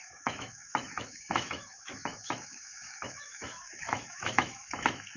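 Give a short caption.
Sliced bitter melon and beaten egg sizzling in a nonstick frying pan, with frequent short clicks and scrapes of a silicone spatula stirring them.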